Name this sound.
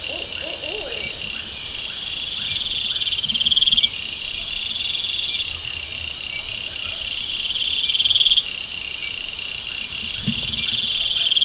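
cricket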